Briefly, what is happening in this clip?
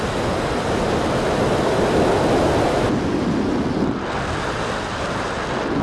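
Airflow rushing over the onboard camera's microphone of a Bixler 3 RC glider in flight.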